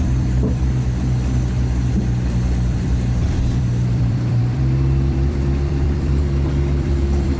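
Sherp all-terrain vehicle's diesel engine running steadily, its note shifting slightly about four seconds in.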